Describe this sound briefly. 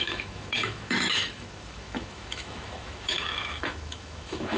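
Cutlery and china clinking at a meal table: a scattered series of short sharp clinks.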